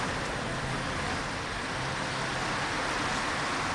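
Steady street noise with road traffic, and a single sharp knock at the very start.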